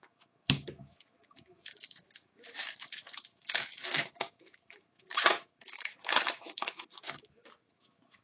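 Foil wrapper of a hockey card pack crinkling and tearing as it is ripped open, in a run of sharp rustles. A single dull thump comes about a second in.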